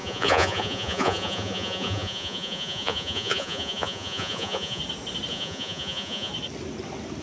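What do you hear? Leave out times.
Insects chirring over the faint wash of a shallow river.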